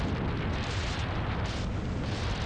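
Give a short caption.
Airflow buffeting the camera microphone during a descent under an open parachute canopy: a loud, steady rumble.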